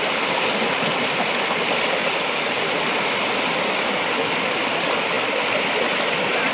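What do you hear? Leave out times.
Shallow, muddy river rushing and splashing over rocks in small rapids, a steady unbroken rush of water.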